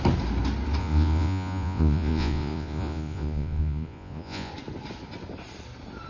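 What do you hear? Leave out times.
Natural-gas engine of a 2011 Peterbilt 320 automated side-loader garbage truck revving hard several times, pitch rising and falling with each surge as the lift arm works, with a few sharp knocks from the cart being handled.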